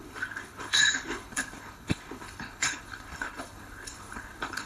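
A metal spoon clinking against a ceramic bowl a few times, the loudest clink about a second in, with smaller taps between.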